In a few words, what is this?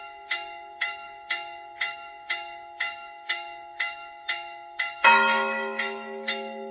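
church bells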